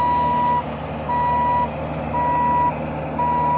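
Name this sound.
skid steer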